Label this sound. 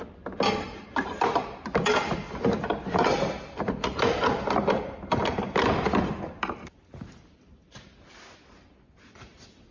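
assembly work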